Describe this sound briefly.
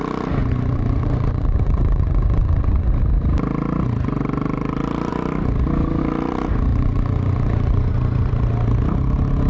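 KTM 690 SMC R's 690 cc single-cylinder engine through a Leovince SBK exhaust, under way on the road, its pitch rising and dropping several times as the rider accelerates and shifts gears, over steady wind and road rush.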